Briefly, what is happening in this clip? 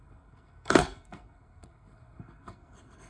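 Scissors snipping and cutting through packing tape on a box.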